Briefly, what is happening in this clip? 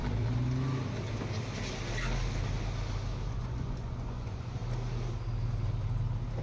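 Diesel engines of heavy earthmoving machinery running, the engine speed stepping up and down as they work.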